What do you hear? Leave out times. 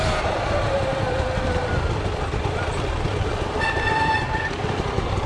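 Dirt bike engine running on a rough single-track trail, its revs rising and falling as the throttle is worked.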